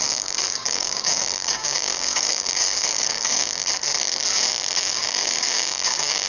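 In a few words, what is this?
speaker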